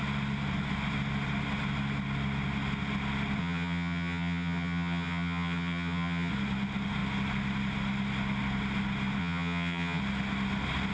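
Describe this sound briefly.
Floatplane's piston engine and propeller droning steadily in cruise flight, heard from outside the aircraft with wind rushing over the microphone.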